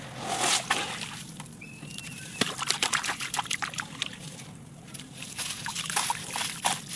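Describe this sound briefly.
Bare hands squeezing and kneading wet clay paste in a basin of water: wet sloshing and squishing with many small irregular crackles from the crumbling clay.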